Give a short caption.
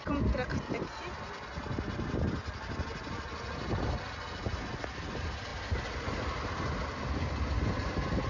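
Road and traffic noise heard from a moving vehicle on a city street.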